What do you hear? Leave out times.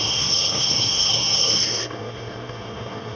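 Air and R-410A refrigerant hissing out of the open end of the yellow charging hose as it is purged through the manifold gauge set.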